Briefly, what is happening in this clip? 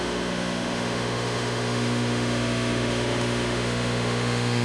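Steady, fairly loud electrical mains hum with a dense stack of even overtones, unchanging.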